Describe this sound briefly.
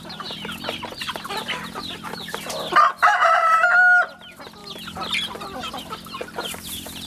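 A flock of half-grown chickens peeping and clucking continuously as they feed, many short high calls overlapping one another.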